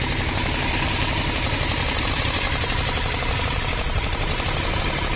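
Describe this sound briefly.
An engine running steadily: a continuous low rumble with a constant hum.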